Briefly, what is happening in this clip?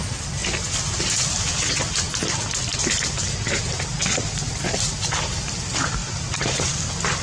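Irregular crackling and snapping of dry leaves and twigs over a low steady rumble.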